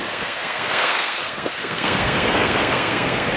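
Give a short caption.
Sea surf breaking and washing against the rock armour of a harbour breakwater, in repeated swells, with wind noise on the microphone.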